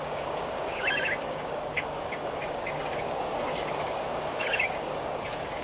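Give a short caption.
Birds calling in short, scattered notes over a steady wash of water running over rocks, with a faint steady low hum beneath.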